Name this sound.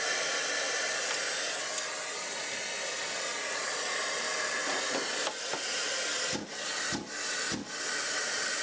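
mitre saw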